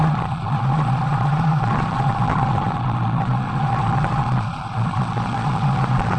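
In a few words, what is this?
motorcycle engine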